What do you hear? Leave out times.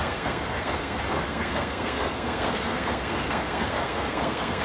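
The TSS Earnslaw's triple-expansion steam engine running, heard up close in the engine room as a loud, steady mechanical noise.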